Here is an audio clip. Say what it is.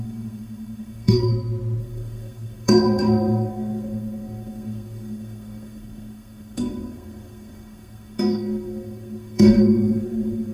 Sound effects > Human sounds and actions
Impact sound of a metal pipe, resonant metallic tone.
clang, foley, hit, industrial, metal, pipe, resonance, strike